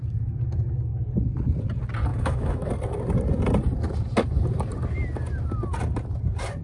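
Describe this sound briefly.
Skateboard wheels rolling over rough concrete, with scattered sharp clacks and knocks of the board striking the concrete, over a steady low rumble.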